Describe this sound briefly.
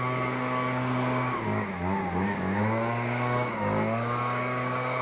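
Leaf blower running at high speed, blowing debris off a concrete driveway.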